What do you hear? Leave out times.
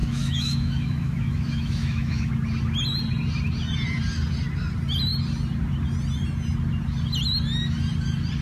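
Several birds chirping and calling in short, sweeping notes over a steady low hum.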